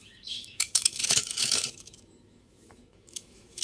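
Crisp fried appadalu (papads) being broken and crumbled by hand on a steel plate: a run of crackling crunches in the first two seconds, then a couple of small snaps near the end.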